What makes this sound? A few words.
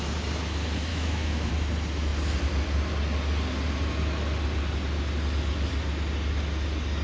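traffic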